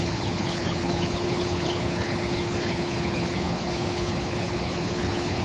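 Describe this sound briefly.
Steady outdoor background noise with a constant low hum, with faint, scattered bird chirps.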